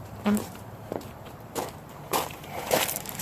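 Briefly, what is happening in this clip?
A person's footsteps crunching on gravel at a steady walking pace.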